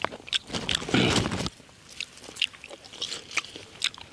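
A person eating cooked snails noisily: a long slurp about a second in, with smacking and short clicking sounds throughout.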